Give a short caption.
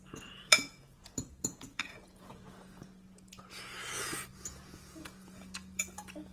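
A toddler eating pasta with her fingers in a plastic high chair: irregular small clicks and taps from mouth, fingers and tray.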